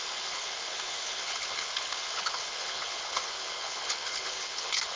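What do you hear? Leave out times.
Pork meatballs shallow-frying in hot oil in a pan: steady sizzling with scattered sharp pops of spattering oil.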